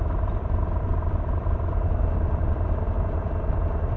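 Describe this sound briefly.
Steady electrical hum and whine in a light aircraft's cockpit from the electric fuel boost pump and avionics, with the engine not yet started.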